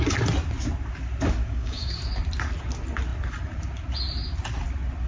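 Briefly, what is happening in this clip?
Soft food-prep handling: a plastic fork scraping and tapping as tuna mix is scooped from a paper bowl and spread onto bread on a wooden board.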